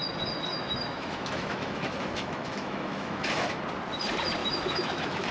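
A small bird chirping in a quick, evenly spaced series of high notes, about six a second, at the start and again in the second half, over outdoor background. A short whoosh of noise comes about halfway through.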